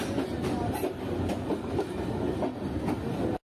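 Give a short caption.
Freight train running on the rails, heard from its guard van: a steady rolling rumble with the clickety-clack of wheels over rail joints.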